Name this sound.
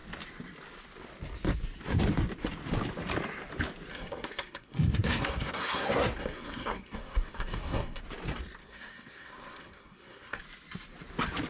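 handling noise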